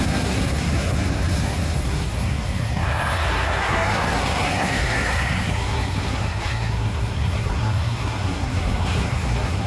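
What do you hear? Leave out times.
Hyundai dump truck's diesel engine running as it drives up and pulls off the road toward the listener.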